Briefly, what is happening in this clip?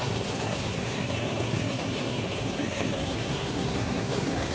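Water gushing steadily from an irrigation hose onto bare soil, flooding a paddy plot, over a constant low motor hum.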